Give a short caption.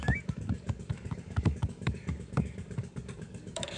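Roti dough being slapped and patted flat by hand on a floured cloth.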